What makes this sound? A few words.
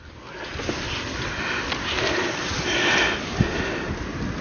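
wind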